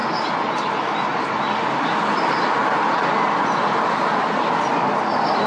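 Steady city background noise of distant traffic, with a few faint, short, high bird chirps scattered through it.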